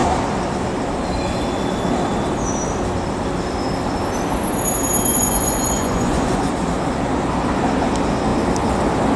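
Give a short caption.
KuMoYa 143 electric service car rolling on the track: a steady wheel rumble with thin, high flange squeals coming and going.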